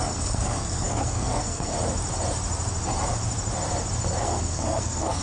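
Graphite pencil lightly scratching on drawing paper in many short, quick strokes, faint and irregular, over a steady faint high-pitched whine.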